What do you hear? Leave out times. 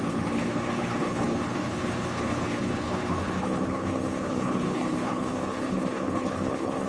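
A few clicks.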